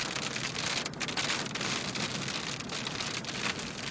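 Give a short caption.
Heavy rain and wind hitting a moving vehicle, heard from inside the cabin: a loud, steady rush of rain on the glass and body with road noise beneath.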